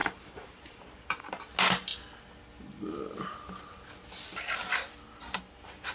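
Light clicks and knocks of a ruler and a candy bar being handled and set down on a wooden tabletop, the loudest a sharp knock about one and a half seconds in, with a brief rustle near four and a half seconds in.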